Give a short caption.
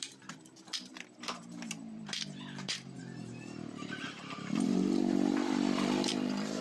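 Metal clutch parts of a Yamaha Jupiter Z engine clinking and clicking as they are handled and lifted out of the open clutch housing.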